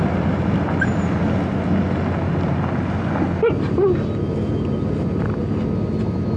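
Two short, high yips from puppies wrestling on the grass, close together about three and a half seconds in, over a steady low hum.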